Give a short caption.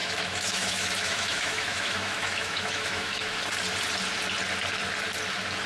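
Small whole-prawn pakoras deep-frying in hot oil in a karahi.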